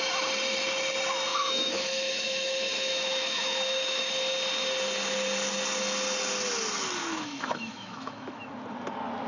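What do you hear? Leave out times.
Milwaukee M12 FUEL cordless wet/dry vacuum switched on, its motor spinning up to a steady high whine as it sucks up water.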